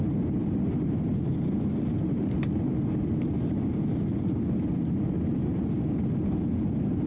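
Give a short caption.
Cabin noise of an Airbus A340-300 climbing after takeoff: the loud, steady roar of its four CFM56 engines and rushing air, heard inside the cabin, deep and even with no change in pitch.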